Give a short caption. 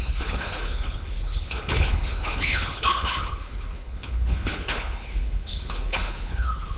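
Squash rally: a run of sharp racquet strikes and the ball smacking the court walls, each impact echoing in the enclosed court, with a few short squeaks of shoes on the wooden floor.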